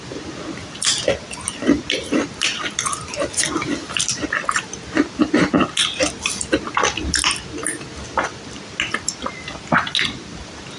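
A person chewing a bite of crunchy chocolate chip cookie: faint, irregular crunching crackles.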